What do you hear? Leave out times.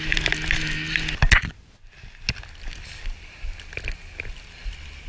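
Skis hissing over powder while being towed behind a snowmobile, with the sled's engine humming steadily ahead.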